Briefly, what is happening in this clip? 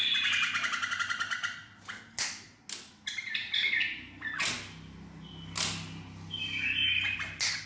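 A caged bulbul singing short, rapid warbled phrases again and again, with sharp clicks in between.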